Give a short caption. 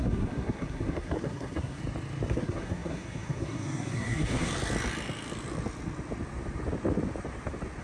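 Road traffic heard from a moving car: a steady low engine and road rumble, with small motorcycles running close alongside.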